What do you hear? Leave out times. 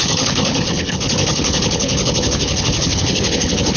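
Vermeer FT300 stump grinder running, its toothed cutter wheel chewing into a wood stump in a dense, continuous grinding clatter.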